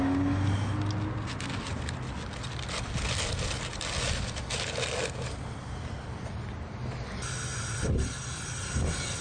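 Brown paper crinkling and rustling as it is crumpled and stuffed into a propane furnace to light it, after a low hum fades at the start. About seven and a half seconds in comes a single sharp, loud whump as the burner's propane catches, and a smaller thump about a second later.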